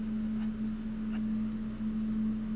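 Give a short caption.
A steady low hum, with faint, scattered small clicks and scrapes of a sculpting tool working oil-based modelling clay.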